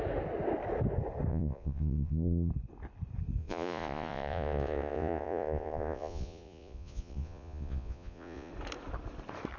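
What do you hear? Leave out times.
9mm handgun shots.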